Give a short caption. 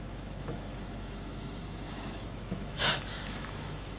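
A stylus rubbing across an interactive whiteboard screen as an outline is drawn.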